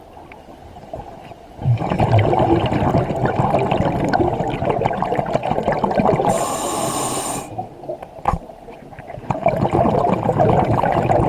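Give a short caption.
Scuba diver breathing through a regulator underwater: a brief hissing inhale.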